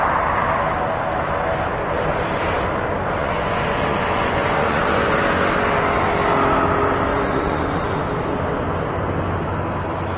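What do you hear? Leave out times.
An Airbus A319's twin CFM56-5B7/P turbofan engines at takeoff thrust.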